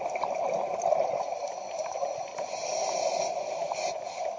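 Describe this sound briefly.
Scuba diver breathing through a regulator underwater.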